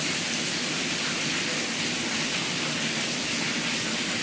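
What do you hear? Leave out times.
Steady heavy rain, with water pouring off a roof edge.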